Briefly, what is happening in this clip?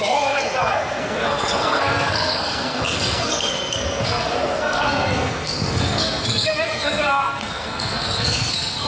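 Basketball game on a hardwood court: the ball being dribbled and bouncing, with players' indistinct calls, all echoing in a large hall.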